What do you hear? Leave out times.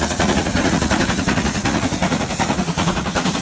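Steam locomotive working hard, its rapid exhaust beats growing louder as it approaches.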